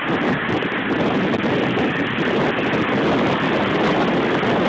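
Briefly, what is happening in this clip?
Wind rushing over the microphone of a phone carried in a moving vehicle, with road noise; a loud, steady rush that doesn't let up.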